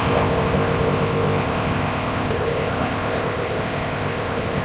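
Fire engine running at a standstill: a steady low engine hum under an even hiss, with a faint higher whine that comes and goes.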